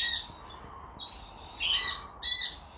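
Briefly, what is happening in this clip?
Young gull calling over and over in thin, high-pitched peeps. The short calls come in quick runs, two to four at a time, with brief pauses between.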